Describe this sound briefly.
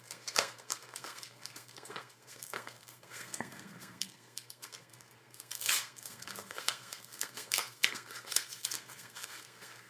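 Paper mailing envelope being handled and torn open: irregular crinkling and tearing of paper.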